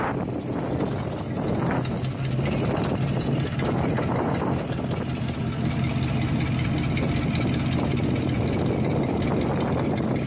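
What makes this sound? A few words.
car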